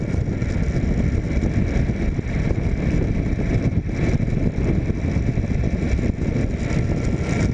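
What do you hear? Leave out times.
Suzuki GSF600 Bandit's inline-four engine running at a steady road speed, mixed with a steady rush of wind over the microphone.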